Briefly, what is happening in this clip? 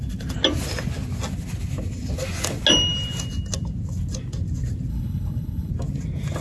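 Small clicks and taps from hands fitting a rubber lip seal onto the steel drive shaft of a diesel injection pump, about five in all.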